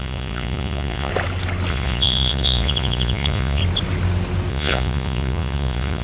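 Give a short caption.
German Shepherd dog paddling through pond water with soft splashing over a steady low hum.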